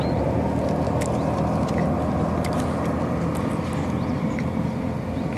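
Jet airliner engine noise heard across the airfield: a steady, dense rumble that slowly fades as the aircraft moves away.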